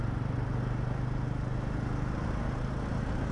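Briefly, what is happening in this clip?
TVS Ronin's single-cylinder engine running steadily as the motorcycle gathers speed in traffic, with wind and road noise, heard from the rider's seat.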